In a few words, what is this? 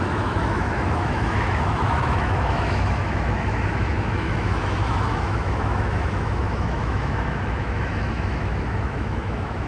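traffic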